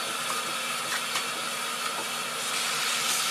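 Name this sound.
vacuum cleaner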